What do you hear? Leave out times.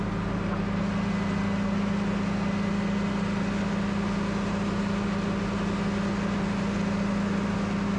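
Belt-driven circular sawmill running with a steady hum.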